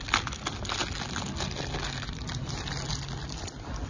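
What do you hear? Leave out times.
Small plastic bag of screws crinkling as it is handled and opened by hand, with irregular rustles and crackles.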